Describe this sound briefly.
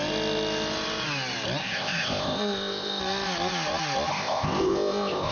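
Two-stroke carving chainsaw cutting into a log. The engine pitch rises and falls as the throttle is worked.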